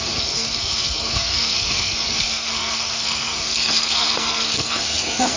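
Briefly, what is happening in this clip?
Hyundai 105-bar pressure washer running with its pump humming steadily under a hissing high-pressure water jet, blasting a raw eggplant wedged between two concrete blocks and cutting it in two.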